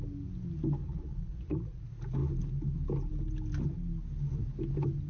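A boat's motor humming steadily, with frequent short knocks and slaps over it, from the hull and from handling the catch.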